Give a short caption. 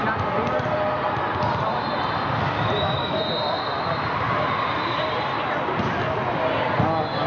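Volleyball being played in a gym: a steady din of many indistinct voices from players and onlookers, with sharp slaps of the ball on serves and passes and short high squeaks of sneakers on the court.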